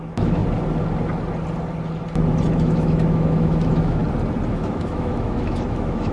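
A car's engine idling, a low steady rumble with a low hum, heard from inside the car's cabin. The hum fades out about four seconds in.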